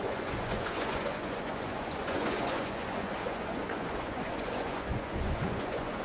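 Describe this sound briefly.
Wind buffeting the camcorder microphone in uneven low gusts over a steady outdoor rushing noise.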